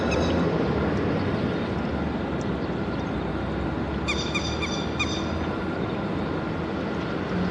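Grey-headed lapwing giving sharp, repeated kik calls: a quick run of about four notes at the start, and about five louder notes about four seconds in, over a steady low hum. The calls are the species' alarm, which it gives when people come near its chicks.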